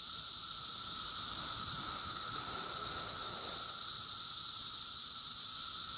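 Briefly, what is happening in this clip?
Dense chorus of Brood II periodical cicadas singing together: a loud, unbroken high-pitched drone with a steady lower tone beneath it, neither dropping out.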